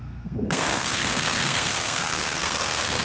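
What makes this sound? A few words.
water jet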